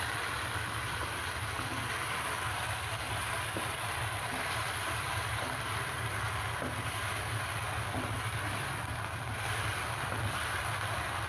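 Marinated chicken frying in a karahi, with a steady sizzling hiss as it is stirred. There are a couple of faint spatula taps against the pan, about three and a half and six and a half seconds in.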